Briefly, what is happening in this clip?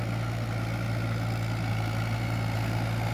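Shibaura SD3000 tractor, fitted with a combine harvester's engine, running steadily under load as it pulls a harrow on cage wheels through a flooded paddy.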